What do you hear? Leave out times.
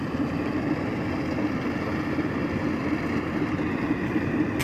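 Yanmar 850 combine harvester running steadily as it cuts and threshes rice.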